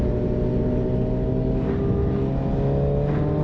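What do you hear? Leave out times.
Sport motorcycle's engine heard from the rider's seat over wind rush at highway speed.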